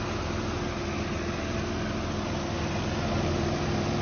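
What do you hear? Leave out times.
1983 BMW E23 733i's 3.2-litre straight-six idling steadily, heard from over the open engine bay.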